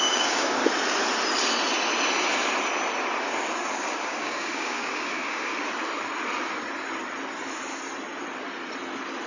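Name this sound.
trolleybus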